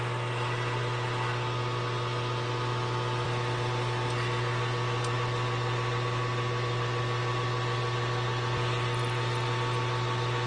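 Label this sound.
metal lathe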